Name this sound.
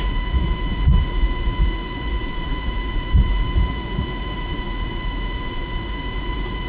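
computer mouse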